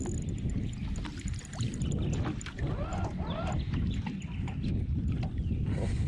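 Water slapping and splashing against a small boat's hull while a landing net is worked in the water, with wind rumbling on the microphone. Near the end comes a brighter rush of splashing and dripping as the net starts to come up.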